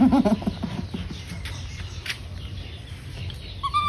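A short, high squeak from a baby monkey, rising then held, near the end. Before it, a brief wavering voice at the very start and faint scattered clicks.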